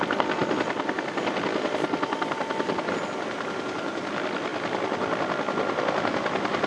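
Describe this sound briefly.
Military helicopter with a two-blade main rotor hovering low over water, the rotor beating steadily over the engine.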